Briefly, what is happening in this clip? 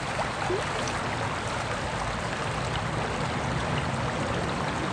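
Shallow stream rippling steadily over rocks in a riffle.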